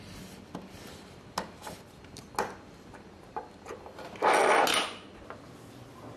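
Metal tweezers clicking a few times against a 9g micro servo's plastic case and circuit board, then a loud scraping rub of about half a second, about four and a half seconds in, as the servo's control board is pried out.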